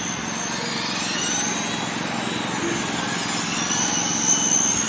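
Radio-controlled dirt oval cars racing, their motors making several high-pitched whines that slowly rise and fall in pitch as the cars come round the track.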